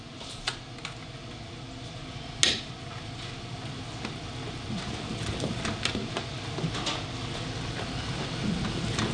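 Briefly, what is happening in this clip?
A metal ladle stirs jajang black bean sauce and onions in a wok, scraping and knocking against the pan while the sauce sizzles.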